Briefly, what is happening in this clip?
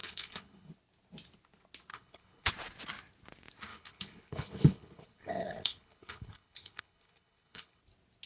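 LEGO bricks being handled and pressed together on a plastic baseplate: irregular plastic clicks, taps and small rattles.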